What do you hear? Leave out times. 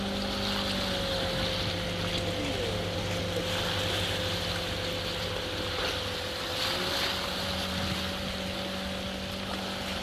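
A motor running steadily under a constant rushing noise.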